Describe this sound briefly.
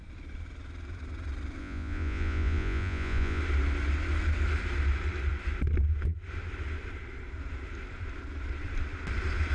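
Dual-sport motorcycle running along a dirt track, heard from a camera mounted on the bike, with heavy wind buffeting on the microphone.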